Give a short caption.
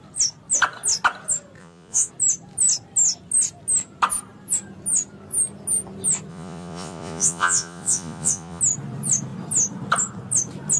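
Plantain squirrel (coconut squirrel) calling.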